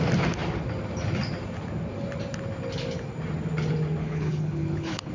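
Solaris Urbino 18 III articulated bus running and driving off, heard from inside near the front, with a steady rumble and a tone that slowly falls in pitch. A brief hiss near the start.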